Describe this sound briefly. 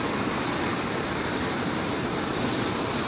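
Fast-flowing muddy floodwater rushing in a strong torrent, a steady unbroken noise.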